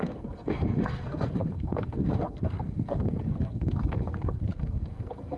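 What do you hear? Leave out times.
Water sloshing and splashing around a small wooden outrigger boat, with wind buffeting the microphone.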